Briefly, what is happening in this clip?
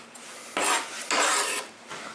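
Kitchen knife chopping curly parsley on a chopping board with a rocking, rolling action.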